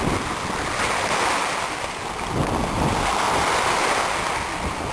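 Sea waves washing in surges that swell and fade every couple of seconds, with wind buffeting the microphone. A single sharp click about two and a half seconds in.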